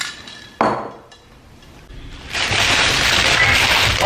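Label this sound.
spray can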